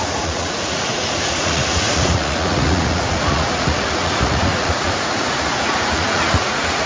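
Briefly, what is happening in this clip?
Ocean surf breaking and washing onto a sandy beach, a steady rush, with wind rumbling on the microphone.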